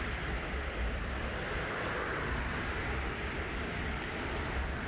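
Steady city road traffic: a continuous wash of passing cars with a low rumble underneath.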